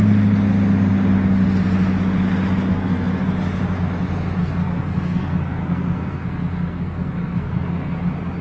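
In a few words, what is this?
diesel locomotive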